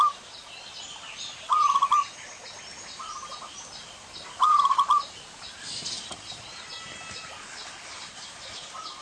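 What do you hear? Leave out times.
Zebra dove (perkutut) singing.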